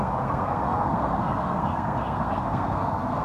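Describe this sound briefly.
Small birds chirping and singing in many short phrases over a steady rushing background.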